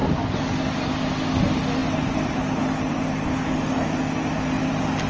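Street ambience: a steady low mechanical hum over road traffic noise.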